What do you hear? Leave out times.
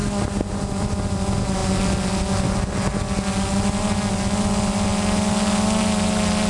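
Multirotor drone's motors and propellers buzzing loudly at a steady pitch, heard through its own onboard camera, the pitch wavering slightly as the motors adjust to hold the drone in the air.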